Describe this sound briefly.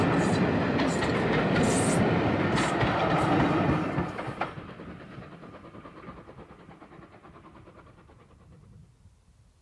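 A heritage train's coaches rolling past close by, their wheels clattering over the rail joints with sharp clicks.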